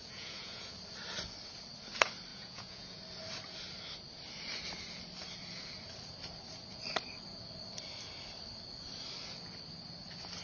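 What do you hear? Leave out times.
Steady high trilling of insects in summer vegetation. A few sharp clicks and knocks of footsteps on the trestle cut through it.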